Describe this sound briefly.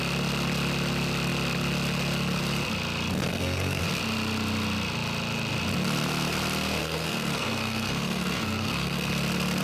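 Sig Kadet Senior RC model airplane's engine running loud and steady, heard from a camera on the airframe.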